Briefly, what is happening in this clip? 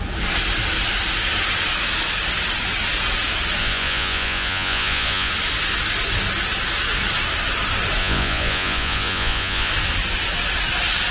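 A steam locomotive pulling away with its train.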